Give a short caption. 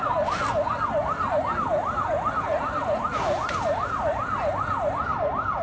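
Ambulance siren in a fast yelp.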